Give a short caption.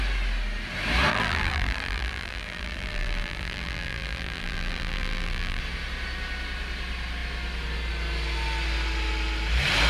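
1991 Ford Scorpio Cosworth's 2.9-litre 24-valve V6, heard from the driver's seat.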